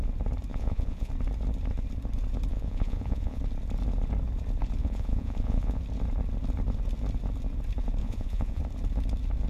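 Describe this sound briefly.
Steady low rumble of a car driving on a wet highway, heard from inside the cabin, with faint ticking of rain on the windshield.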